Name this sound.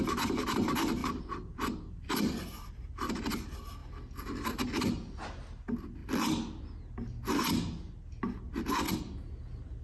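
chisel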